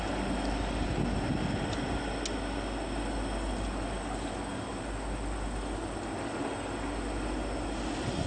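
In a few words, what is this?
diesel locomotive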